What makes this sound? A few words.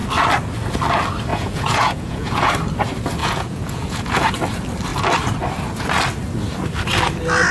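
rhinoceros grazing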